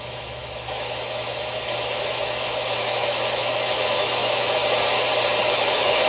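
A steady rushing, hissing noise that grows gradually louder, with a low hum under it.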